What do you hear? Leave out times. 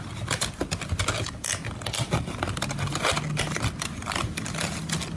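Plastic strapping band strips being handled and woven, rubbing and clicking against each other as they are folded and pressed flat: faint, irregular crinkles and small clicks.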